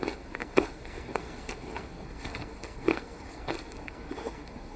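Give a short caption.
A person chewing bites of a toasted-bread sandwich close to the microphone.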